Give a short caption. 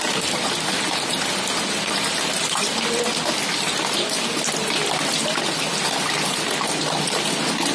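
Steady rain: an even hiss dotted with many separate drops ticking sharply close by.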